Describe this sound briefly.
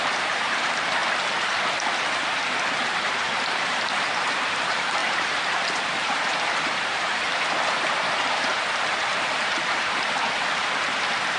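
Light rain falling steadily, an even hiss with a few faint, sharper drop ticks scattered through it.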